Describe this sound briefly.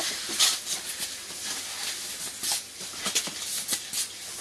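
Cardboard box being handled: the flaps and the packing inside rustle and scrape as hands reach in, a string of irregular rustles and light knocks.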